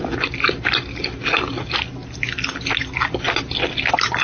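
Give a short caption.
Close-miked chewing and biting of raw shellfish dipped in chili sauce: many quick, clicky mouth sounds in three runs, with quieter stretches between.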